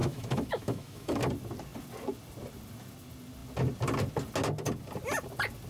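A fiberglass shower wall panel scraping and knocking as it is handled and pushed into place against the framing and base. It comes in a series of short scrapes and thumps, busiest about three and a half to four and a half seconds in.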